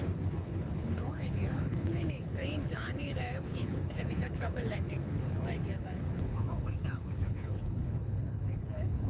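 Steady low rumble inside an airliner cabin, from the engines and air system, with other passengers talking over it in the background.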